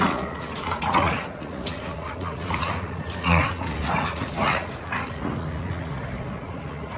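A Labrador and a bullmastiff play-fighting, giving short, irregularly spaced dog vocalizations, about eight in all, as they wrestle.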